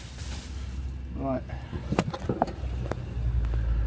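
A man's short murmur, then a few light clicks and knocks.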